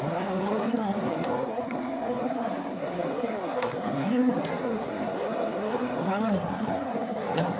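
Stepper motors of a 3D-printed six-axis robot arm whirring as its joints move, the pitch rising and falling with each speed-up and slow-down, four times over. A steady hum runs underneath.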